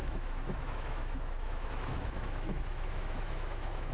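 Storm wind and heavy rain against a vehicle, heard from inside the cab as a loud, steady low rumble with a hiss of rain.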